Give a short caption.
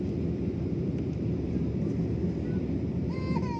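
Airliner cabin noise during the climb after takeoff: the steady, loud rumble of the jet engines and airflow.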